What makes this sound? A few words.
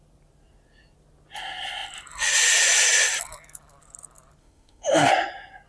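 breathing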